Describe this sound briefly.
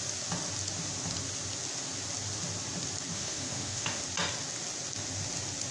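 Instant noodles sizzling as they stir-fry in a nonstick frying pan.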